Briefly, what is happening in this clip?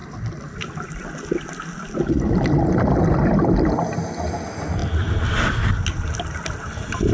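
A scuba diver's regulator breathing heard underwater.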